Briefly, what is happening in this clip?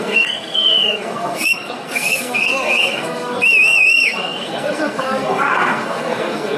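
Crowd members whistling.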